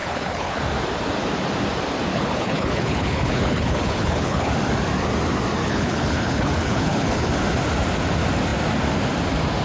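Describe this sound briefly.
White water rushing over a dam's outlet weir and spillway, a steady hiss.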